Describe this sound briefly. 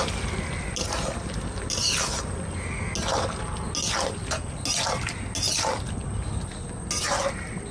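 A metal spatula stirs and scrapes around a karahi of simmering snake gourd and potato curry with scrambled egg. The spatula makes many irregular scraping strokes over a steady low sizzle.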